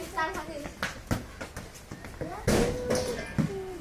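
A small football being kicked and bouncing on hard dirt, with several sharp thuds, the loudest about two-thirds of the way through, amid children's voices.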